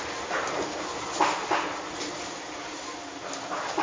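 Inside the cab of an electric commuter train pulling slowly out of a station: steady running noise broken by a few short, sharp sounds, the loudest about one and a half seconds in.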